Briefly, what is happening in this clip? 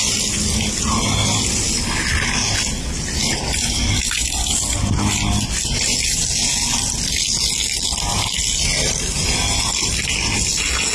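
Hose water spraying and splashing onto a concrete floor and into an elephant's trunk, a steady hiss, with animal noises from the elephant as it drinks from the stream.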